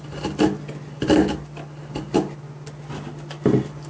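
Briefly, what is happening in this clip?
Mora Companion MG carbon-steel Scandi-ground knife whittling a pine block.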